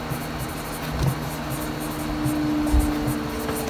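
Dry-erase marker writing on a whiteboard: a faint run of short scratchy strokes as letters are drawn.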